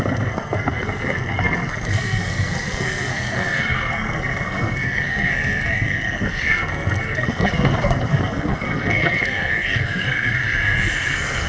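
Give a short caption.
Underwater sound on a scuba dive: low rumbling water noise under a high whine that wavers up and down.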